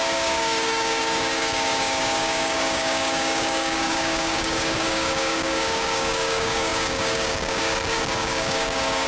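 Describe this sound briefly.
Multi-tone air horn on a semi truck sounding a chord of several notes.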